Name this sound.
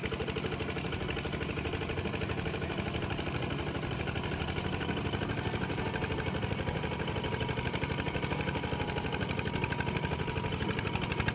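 tractor engine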